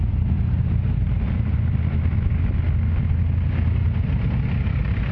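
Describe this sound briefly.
Classic cars driving slowly past one after another, their engines' low exhaust note steady throughout.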